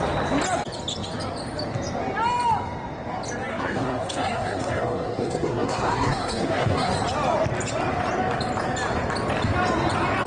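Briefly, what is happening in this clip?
A basketball bouncing on a hardwood gym floor during play, with voices calling out across the court, all echoing in a large hall.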